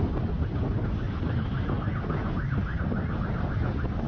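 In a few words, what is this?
siren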